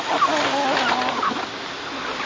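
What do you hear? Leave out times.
Flock of chickens clucking.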